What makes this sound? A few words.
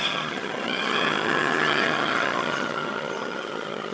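animal call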